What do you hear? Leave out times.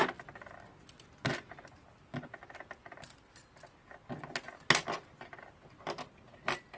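Small brass clock parts clicking and clinking as a dismantled alarm clock movement is handled.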